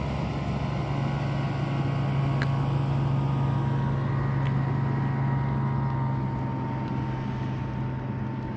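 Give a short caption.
A few short splashes as a summer flounder is handled in shallow water.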